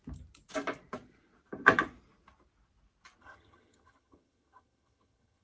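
Handling noise as bonsai wire and tools are picked up: a cluster of clattering knocks and scrapes, the loudest about two seconds in, then a few light clicks.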